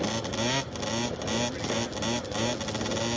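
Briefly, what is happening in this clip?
Several 50cc motocross bikes at the starting gate. The throttles are blipped in quick, repeated revs.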